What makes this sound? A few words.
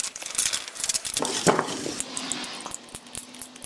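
plastic parts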